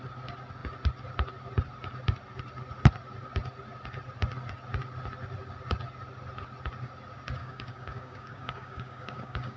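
Typing on a smartphone's on-screen keyboard: a quick, irregular run of short tapping clicks, several a second, that thins out toward the end, over a steady faint hum.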